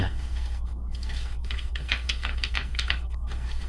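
Computer keyboard keys, likely the arrow keys, tapped in a quick uneven run of about three or four presses a second, starting about a second in.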